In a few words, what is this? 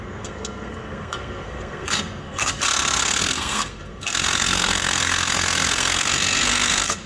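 impact wrench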